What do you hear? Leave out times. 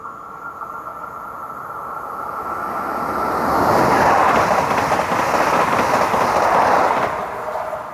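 Alstom Coradia multiple-unit passenger train passing through the station without stopping.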